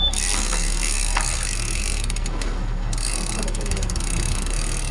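Conventional saltwater fishing reel being cranked hard during a fish fight, with a fast gear whir and clicking, over the steady low hum of the boat's engine. A short high beep sounds just after the start and again near the end.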